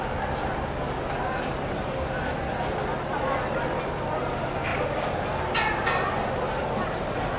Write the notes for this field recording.
Burburinho da feira, pessoas trabalhando, algo que parece com um pato. Som gravado na janela do segundo andar do mercado municipal. People working at the free market, something that seems like a duck. Recorded on the second floor of the municipal market.